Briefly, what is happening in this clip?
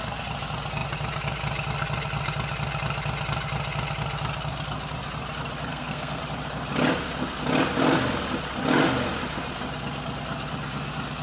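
2000 Harley-Davidson Heritage Springer's Twin Cam 88B V-twin starting up and settling into a steady idle through its fishtail pipes.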